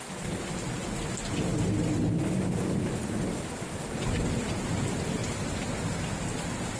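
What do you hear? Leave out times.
Steady rain falling.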